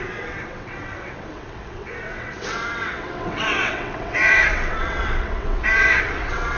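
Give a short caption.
A rook colony calling: many harsh caws overlapping, from several birds at once.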